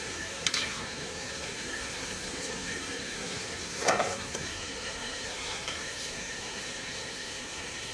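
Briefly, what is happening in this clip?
Gram-flour pakoras deep-frying in a large wok of hot oil: a steady sizzle, with a few short knocks of the perforated steel skimmer against the wok.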